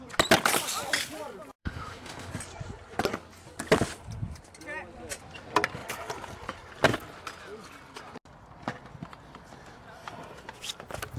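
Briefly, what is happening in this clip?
Stunt scooter wheels rolling on concrete.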